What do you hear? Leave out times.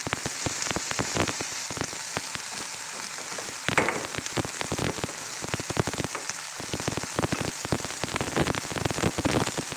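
Bok choy stir-frying in a wok over high heat.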